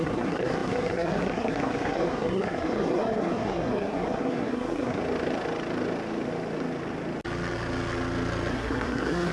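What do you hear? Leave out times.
Helicopter rotor and engine running steadily in flight, a continuous hum with several pitches, heard from on board.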